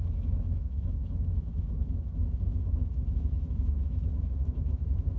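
Steady low rumble of a moving city bus, heard from inside the passenger cabin: engine and road noise.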